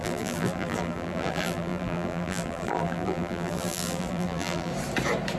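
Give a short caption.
Cardboard Louis Vuitton gift box being handled and opened, the outer box lifted off an inner jewelry box: scattered light taps and scrapes.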